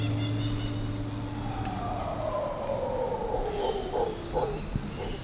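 Rainforest insects, crickets or similar, keeping up a steady high-pitched trill. A long call glides downward in pitch through the middle, and the whole sound cuts off suddenly at the end.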